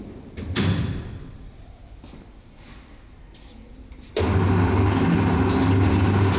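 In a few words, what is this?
slitting machine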